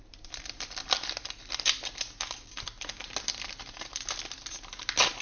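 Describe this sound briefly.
Foil-lined Donruss trading-card pack wrapper being torn open by hand and crinkled: a few light rustles.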